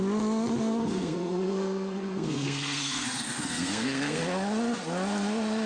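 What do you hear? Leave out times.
Rally cars at full attack on a gravel stage, one after another: engines revving hard and falling away again and again through gear changes and lifts off the throttle, with gravel spraying from the tyres.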